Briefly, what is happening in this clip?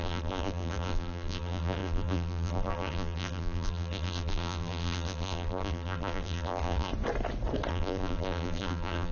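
Biting and chewing chocolate-coated snack cakes, with many small sharp crackles and clicks at an irregular pace.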